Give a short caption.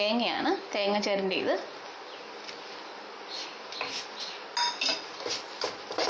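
A wooden spatula scraping and knocking against a nonstick frying pan as an egg and coconut mixture is stirred, in irregular runs of clicks and scrapes.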